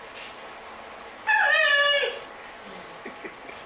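Puppy mouthing a squeaky dog toy: short high squeaks about a second in and again near the end, and between them a louder squeal that falls in pitch.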